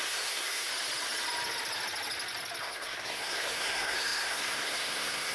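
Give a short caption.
Engine of a biomass-gasifier generator set running steadily, loud and close, with its exhaust coming through a loose muffler held by hand against the outlet.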